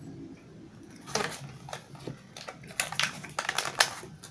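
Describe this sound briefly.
A paper food wrapper being folded and crumpled by hand, in irregular bursts of crinkling, with a light clink of a metal spoon on a glass plate.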